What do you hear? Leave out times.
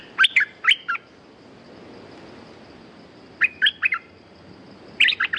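A bulbul singing in short bursts of rapid, chirpy notes.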